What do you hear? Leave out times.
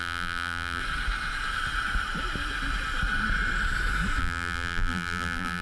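Electric fishing reel's motor whining steadily at one near-constant pitch as it winds in line. It starts at the press of the reel's button and runs on without a break.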